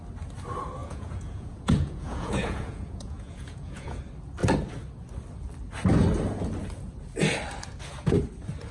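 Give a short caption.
Oak firewood blocks knocking and thudding on a pickup truck's bed as they are hooked and dragged to the tailgate with a Fiskars hookaroon. There are about nine separate knocks at uneven intervals.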